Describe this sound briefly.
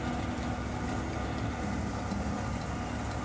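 Case IH combine harvester's diesel engine running steadily, a constant hum with several steady tones.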